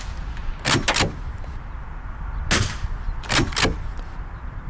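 Blaser R8 with its rimfire conversion unit in .22 Long Rifle, fitted with a sound moderator, being fired: a series of sharp cracks, several of them coming in pairs about a quarter of a second apart.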